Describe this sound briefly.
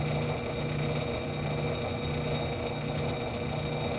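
South Bend Model A lathe running under power while its cutting tool takes a final facing pass across a steel nut: a steady machine hum and whine with a regular low pulse.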